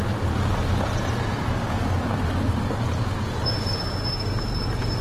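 A steady low motor hum, like a vehicle engine running, with a thin high tone held for about a second and a half near the end.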